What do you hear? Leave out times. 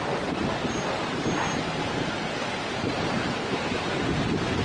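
Car-wash pressure wand spraying water onto a car's body: a steady hiss of spray.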